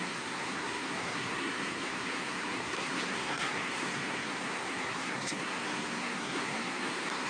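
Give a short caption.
Shallow rocky river rushing over boulders.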